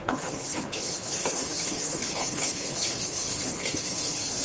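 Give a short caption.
Wooden spatula stirring and scraping sesame seeds as they dry-roast in a kadai: a continuous rustling scrape of seeds against the pan, with a few small clicks.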